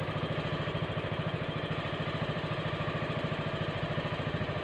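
Small boat's inboard engine running steadily, with a fast, even firing beat.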